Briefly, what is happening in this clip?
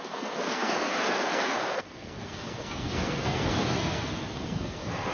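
Sea waves breaking and washing among shore rocks, the surf swelling and ebbing in slow surges.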